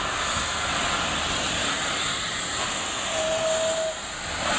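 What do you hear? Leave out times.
Indian Railways WP-class 4-6-2 steam locomotive hissing steam from its cylinder drain cocks.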